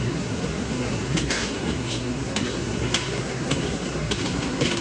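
Metal ladle scraping and clacking against a wok as fried rice is stir-fried and tossed, in many irregular strokes over the steady roar of a commercial wok burner.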